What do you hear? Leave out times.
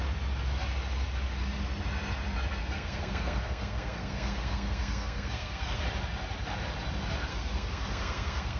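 Loaded coal hopper cars rolling slowly past: steel wheels rumbling and clacking over the rail joints.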